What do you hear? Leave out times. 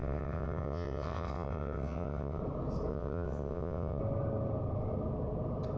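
Inside a moving city bus on wet roads: steady engine and road rumble with tyre noise.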